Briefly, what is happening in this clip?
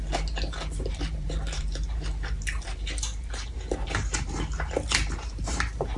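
A person chewing a mouthful of fresh leafy herbs close to a clip-on microphone: soft, irregular crunching and wet mouth clicks.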